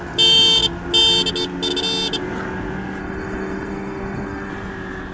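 Revolt RV400 electric motorcycle running at speed in third mode, a steady hum that rises slightly in pitch as it gathers speed. Three short, loud horn honks come in the first two and a half seconds.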